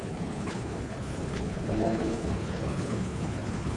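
A steady low rumble, with a faint murmured voice about halfway through and a faint tick or two.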